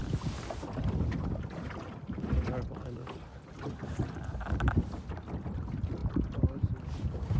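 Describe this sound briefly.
Wind buffeting the microphone and small waves lapping against the hull of a floating layout blind, an uneven low rumble with irregular slaps.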